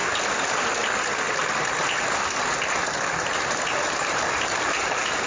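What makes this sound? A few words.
applause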